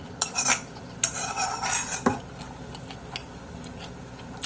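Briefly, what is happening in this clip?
A metal spoon clinking and scraping against ceramic bowls, with chewing, while eating stew: scattered sharp clicks and a few short noisy bursts.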